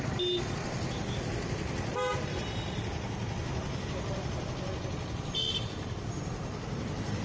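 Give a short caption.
Busy city road traffic: motorcycles, auto-rickshaws and cars passing with a continuous engine rumble.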